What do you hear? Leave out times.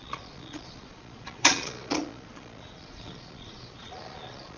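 Handling noises from an air conditioner's control board and wiring.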